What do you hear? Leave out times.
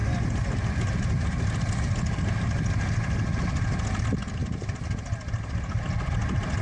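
Rumely OilPull tractor engine pulling a plow.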